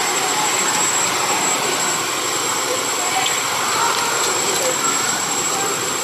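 Outdoor forest ambience: a steady hiss with one thin, high-pitched insect drone held unbroken throughout, and a couple of faint clicks about three and three and a half seconds in.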